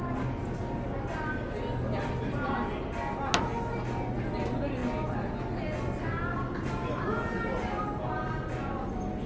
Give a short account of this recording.
the restourant Milky Way is arranged at Vilnius TV tower in 165 meters height. It has a slowly spinning floor, so visitors can observe a panorama of the city. Cracking sounds comes from floor spinning